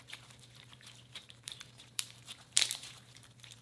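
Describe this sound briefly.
Hands kneading thick slime with chunky 'chip' pieces mixed in: soft crackling and clicking.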